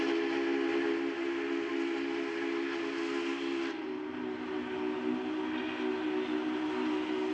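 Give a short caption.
Union Pacific 844's steam whistle, a 4-8-4 Northern's chime whistle, blown in long held blasts.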